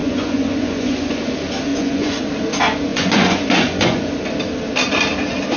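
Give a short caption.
Food sizzling and frying on a food-truck cooktop, with scattered sharp clanks of metal utensils against the pan as the cook works it, over a steady low hum.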